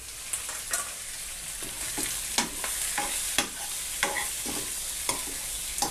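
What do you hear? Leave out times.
Raw sea shrimp sizzling in hot lard and garlic in a stone-coated wok, with a metal ladle clacking and scraping against the pan as they are stirred.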